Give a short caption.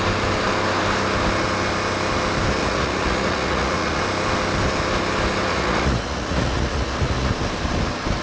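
Yamaha Ténéré 700's parallel-twin engine running steadily at low revs.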